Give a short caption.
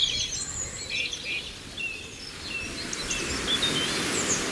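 Wild birds chirping and trilling, many short calls overlapping, over a steady low wash of lake water.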